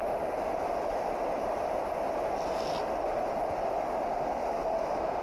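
Steady rushing of a river's current flowing around a wading angler.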